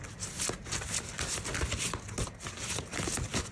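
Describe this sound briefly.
A deck of oracle cards shuffled by hand: many quick, irregular card clicks and sliding rustles.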